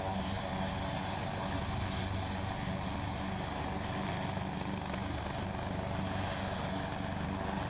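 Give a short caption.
Maryland State Police AgustaWestland AW139 helicopter running on the ground with its main rotor turning: steady turbine and rotor noise with a thin high whine on top.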